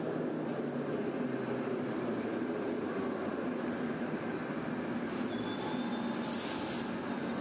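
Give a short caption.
81-717/714 ('Nomerny') metro train braking into the station.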